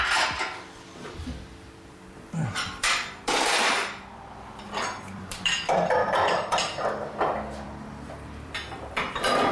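Steel pulling chain and clamps clanking and rattling as a body-straightening chain is hooked up to a damaged car body: irregular sharp metallic clanks in bursts every couple of seconds.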